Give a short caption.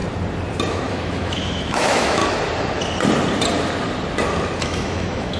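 Badminton doubles rally on an indoor court.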